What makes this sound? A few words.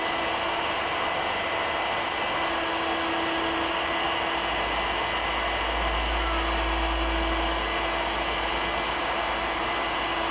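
blow dryer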